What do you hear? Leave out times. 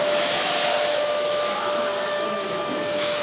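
A loud, steady electric-motor whir: an even rush of air with a few steady whining tones held over it, and faint voices far behind.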